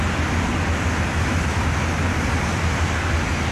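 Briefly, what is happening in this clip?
E2 series Shinkansen in 200-series green-and-white livery passing through the station at speed.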